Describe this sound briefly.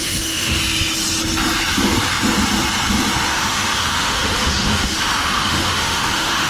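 Mains wet-and-dry vacuum running with its hose pressed onto a kitchen sink's waste pipe, sucking out a clogged drain; a steady motor whine with a low hum.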